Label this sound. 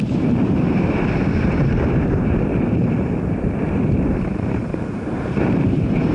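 vehicle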